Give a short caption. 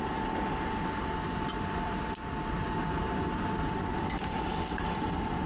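Small wood-burning camp stove being tended by hand: scattered clicks and knocks of sticks and metal.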